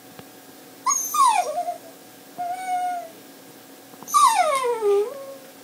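Miniature dachshund puppy whining three times: two high whimpers that slide down in pitch, the last one the longest, with a short, level whine between them. She is begging to be lifted up rather than jump.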